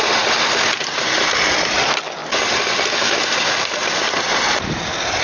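Brushless-motor RC drift car running on asphalt: a dense hiss of motor and tyres sliding on the road, with small clicks, jumping abruptly in level a few times.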